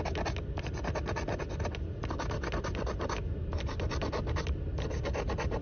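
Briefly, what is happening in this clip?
A coin scratching the coating off a paper scratch-off lottery ticket, in about eight quick spells of rapid scraping strokes with short pauses between them.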